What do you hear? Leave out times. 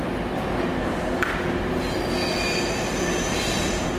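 Class 56 diesel locomotive's Ruston-Paxman V16 engine running as the locomotive moves slowly.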